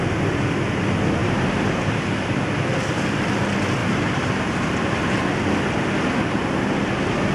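Steady rushing of running water, an even wash of noise with no breaks.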